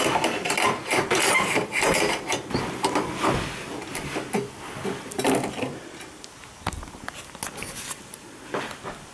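Sheet-metal cover plate being set back in place over an LCD TV's inverter boards: a run of clanks and scrapes of metal on the metal chassis, then a few lighter, separate clicks later on.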